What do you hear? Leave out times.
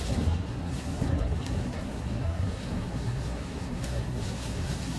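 A Meitetsu electric train running on the Nagoya Main Line, heard from inside the front car: a steady low rumble of wheels on rail, with a few brief knocks.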